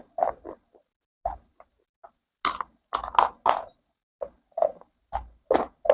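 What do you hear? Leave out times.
Close-miked crunching and chewing of rolled clay pipes in the mouth.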